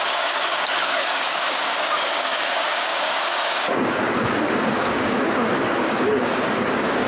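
Steady hiss with a few faint crackles from a fire burning in a small portable brazier grill.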